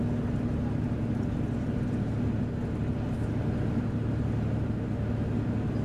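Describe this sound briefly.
Volvo B7TL bus's six-cylinder diesel engine and its hoover-like cooling fan, heard from inside the moving bus as a steady drone.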